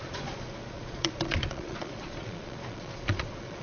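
A few faint computer keyboard key presses against near silence: a small cluster a little over a second in, then another a little past three seconds.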